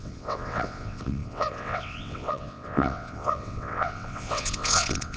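Geese honking over and over, about two short calls a second.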